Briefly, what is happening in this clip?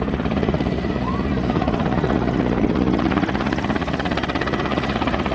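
Mil Mi-14 naval helicopter running at close range, its main rotor and twin turboshaft engines giving a steady deep beating drone with a faint high whine over it.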